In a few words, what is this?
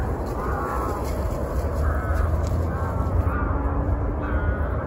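bird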